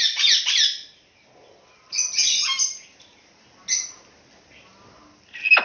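Pet parrots squawking in short, loud, high-pitched bursts: three quick calls at the start, another cluster about two seconds in, a brief call near four seconds and one more near the end.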